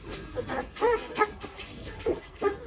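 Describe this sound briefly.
Ten-day-old golden retriever puppies squeaking and whimpering while nursing.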